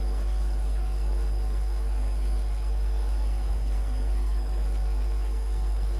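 Steady electrical mains hum with a faint buzz of overtones and a light hiss, picked up by the recording microphone, unchanging throughout.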